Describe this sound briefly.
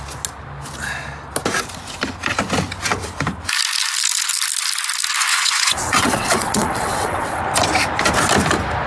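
Plastic engine-bay covers and the air box being handled and pressed into place: scattered clicks, knocks and rubbing.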